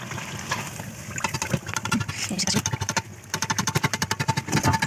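Masala pitha patties deep-frying in hot oil in an iron wok: a rapid crackle of sizzling oil that grows thick about one and a half seconds in, with a short lull just before the middle of the second half.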